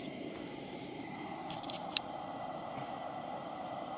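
Steady low background hum with a few small clicks, the sharpest about two seconds in.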